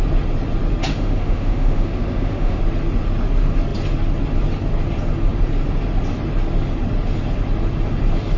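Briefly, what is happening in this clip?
Indesit washing machine on the spin after the first rinse: the drum turning with a steady motor hum and low rumble, and a few faint ticks now and then.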